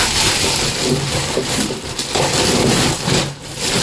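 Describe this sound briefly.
Thin clear plastic packaging crinkling and rustling in irregular bursts as a gold-coloured wire wall shelf is handled and pulled out of its bag.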